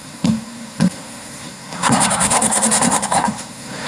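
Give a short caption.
Two light taps.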